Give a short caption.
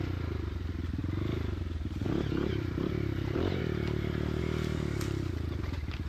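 Honda CRF single-cylinder four-stroke dirt bike engine being ridden.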